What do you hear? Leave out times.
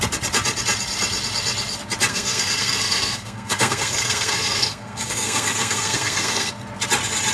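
Electric wood lathe running with a steady hum.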